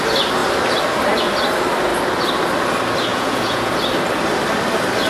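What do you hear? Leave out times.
Steady high buzzing of insects.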